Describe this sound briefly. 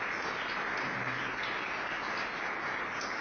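Audience applauding in a concert hall.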